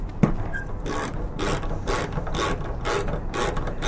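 Hand ratchet with a 4 mm Allen bit clicking in short runs about twice a second as it backs out a bolt.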